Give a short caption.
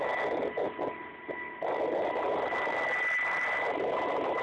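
Kamov Ka-26 helicopter in flight, heard from inside the cockpit: its twin radial piston engines and coaxial rotors running loud and steady, with a steady high-pitched whine over the engine noise.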